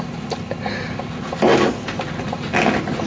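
Kitchen knives tapping and clicking on plastic cutting boards as bell peppers are sliced: scattered light clicks, with one louder short sound a little before one and a half seconds in.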